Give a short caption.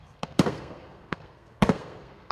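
Aerial fireworks display.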